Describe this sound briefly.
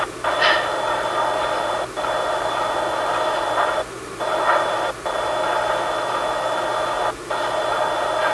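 Steady hiss from a video monitor's small speaker, relaying the room that its camera watches.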